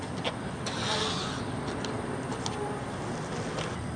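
A BMX bike rolling past on concrete as the rider pushes himself along with one foot, his shoe scuffing the pavement about half a second in, with a few light clicks, over a steady low rumble.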